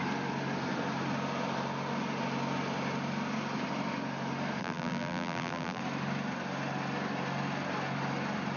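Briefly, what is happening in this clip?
A 1950 Massey-Ferguson tractor engine running steadily as the tractor drives across a field, an even low drone without revving.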